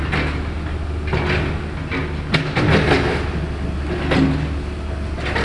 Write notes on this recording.
Brussels, Rue des Vieillards, construction site